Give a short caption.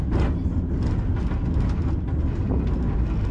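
Two-axle vintage tram running along the track, heard from the driver's cab: a steady low rumble from the wheels and running gear.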